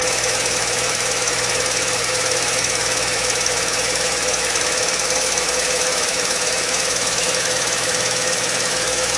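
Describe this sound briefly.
Steady mechanical running noise with a constant hum and hiss.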